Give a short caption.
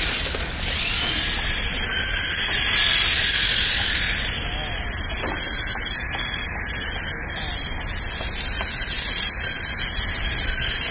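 HSP 94123 1/10 brushless RC drift car running and sliding on asphalt.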